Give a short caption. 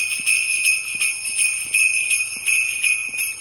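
Sleigh bells jingling without a break in a quick, even shake.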